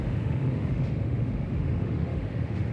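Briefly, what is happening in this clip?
Steady city street traffic: a continuous low rumble of cars, with a few faint short chirps and ticks over it.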